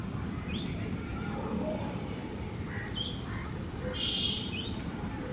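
Birds calling over a low steady rumble: two quick rising whistled chirps, about half a second in and near the end, with a short buzzy call just before the second and scattered softer chirps between.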